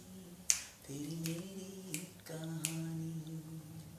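Finger snaps keeping a steady beat, one about every 0.7 s, while a voice hums a wordless tune in long held notes.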